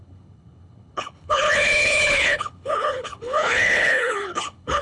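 Newborn baby crying: after about a second of quiet, two long wavering cries, with a third starting near the end.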